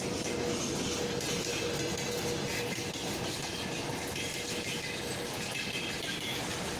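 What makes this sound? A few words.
freight train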